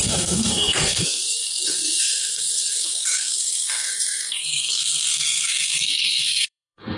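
Green chillies sizzling in hot oil in an iron kadhai, a steady hiss, while a steel spatula stirs them, with one sharp metal clink a little past halfway. The sizzle cuts off suddenly shortly before the end.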